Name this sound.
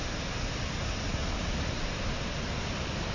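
wind noise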